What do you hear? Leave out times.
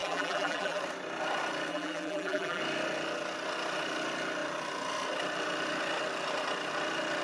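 Dremel scroll saw running, its reciprocating blade cutting a curved wooden hair-pin blank, with a steady motor hum under the rasp of the cut.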